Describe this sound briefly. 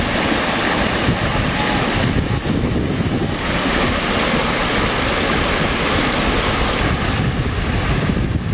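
Fast stream rushing over rocks and small rapids: a steady, loud rush of whitewater.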